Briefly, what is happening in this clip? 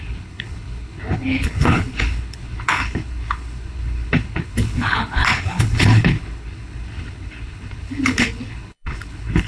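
Lemon halves being pressed and twisted by hand on a plastic citrus reamer, with irregular knocks, clatter and scraping of the plastic juicer and lemons.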